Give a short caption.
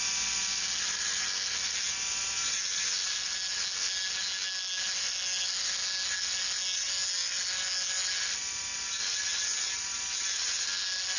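Rotary tool with a fiberglass cutoff wheel grinding into a model locomotive's metal truck side frame with a steady whine and hiss, dipping briefly several times as the wheel comes off the metal.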